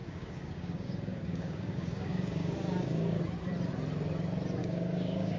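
Several people talking over one another, with a vehicle engine running underneath; it grows a little louder about half a second in.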